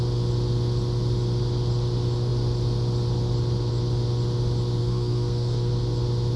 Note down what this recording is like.
Hum from sub-station and cicada along bike path. Some EMF crackle and distortion due to overhead power lines.